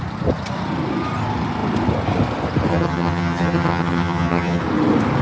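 Small engine of a Daihatsu Hijet kei dump truck running while its tipper bed is raised. The sound grows steadily louder as the bed goes up.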